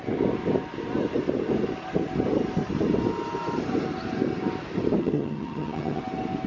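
Wind buffeting the microphone, a dense low rumble that gusts up and down, over the hum of a jet airliner's engines at idle, with faint steady whining tones above it.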